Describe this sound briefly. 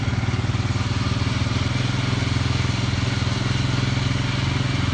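Tractor engine running steadily at working speed in a hay field.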